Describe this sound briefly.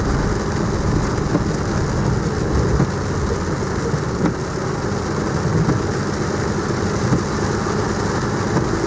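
Ram pickup heard from inside the cab while driving on a wet dirt road in heavy rain: the engine and road noise run steadily, mixed with rain on the truck, with a few small knocks from the rough road.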